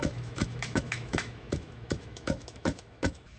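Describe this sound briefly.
Long wooden pestle pounding salt, chili and red onion in a mortar.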